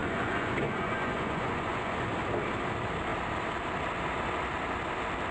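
Steady mechanical rumble and rail noise from a rail-mounted shop mover and the locomotive it is handling on a locomotive turntable.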